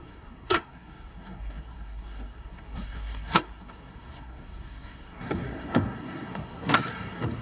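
A few sharp clicks and knocks from hands and tools working at a van seat's floor mounting. About five seconds in, outdoor background noise takes over, with more knocks as a cabinet is fitted into the back of the van.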